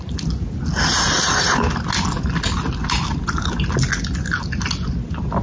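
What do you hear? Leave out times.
Close-miked eating: chewing and biting with many short crunchy clicks and wet mouth sounds.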